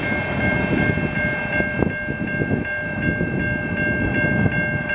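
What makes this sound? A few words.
freight train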